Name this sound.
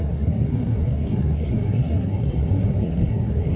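bird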